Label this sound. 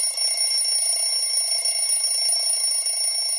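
alarm bell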